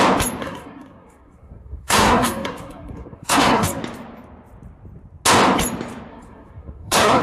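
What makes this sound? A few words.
rifle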